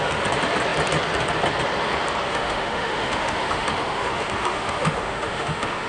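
OO gauge model train, a Class 26 diesel locomotive hauling mail coaches, running past on a curve. There is a steady whirring rumble from the wheels on the track, with many quick, light clicks. It fades slightly near the end as the train moves away.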